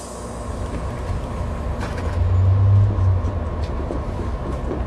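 Low rumble of a city bus heard from inside the passenger cabin, swelling louder for about a second midway, with a few faint clicks and rattles.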